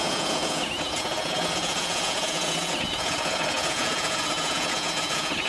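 Milwaukee cordless drill running a step bit through quarter-inch steel plate under hand pressure: a steady motor whine over the grinding chatter of the bit cutting, enlarging the hole to over half an inch without smoking.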